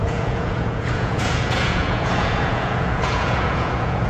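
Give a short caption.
Ice hockey practice on a rink: skate blades scraping the ice and several sharp knocks of sticks and pucks over a steady background noise.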